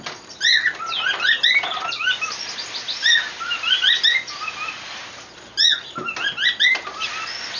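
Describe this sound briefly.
Several domestic canaries singing in a cage: continuous fast strings of short, rising chirping notes overlapping one another, with a few short clicks among them.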